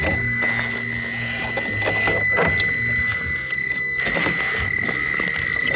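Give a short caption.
Traxxas TRX4m Defender RC crawler's small electric motor and geared drivetrain whining steadily as it crawls slowly over rocks, with scattered clicks and knocks of tires and chassis on stone.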